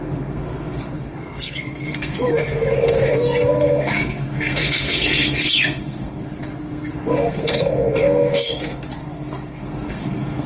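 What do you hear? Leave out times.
Caged doves cooing.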